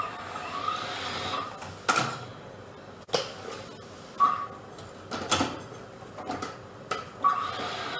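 A tire changing machine in use while a tire is worked off and onto an alloy rim: sharp clanks and knocks of tire, rim and tools against the machine, with a stretch of steady whirring machine noise at the start and again near the end.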